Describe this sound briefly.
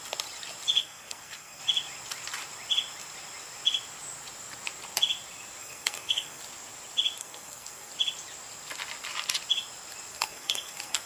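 Outdoor insect chorus.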